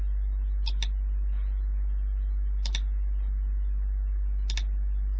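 A computer mouse button clicked about five times, a second or two apart with one quick double click, while circles are selected one by one. A steady low hum runs underneath.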